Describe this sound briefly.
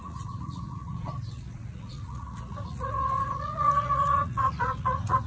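Hen calling as she lays an egg in the nest: a few drawn-out calls.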